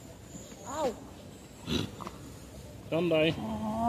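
A woman's short pained vocal sound about a second in, then a wavering groan near the end, her reaction to being stung by nettles.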